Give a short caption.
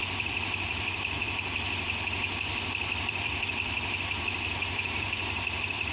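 Diesel locomotive engine running steadily at idle, with a constant high whine over the rumble.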